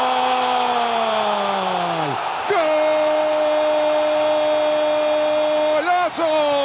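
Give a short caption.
Spanish-language football commentator's drawn-out goal cry.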